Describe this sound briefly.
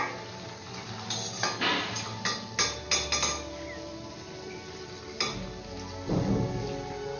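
Hot groundnut oil sizzling in a steel kadai as fried shakarpara pieces are lifted out.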